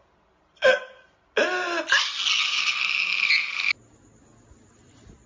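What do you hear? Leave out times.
Comedic meme clip of a man crying out: a short cry.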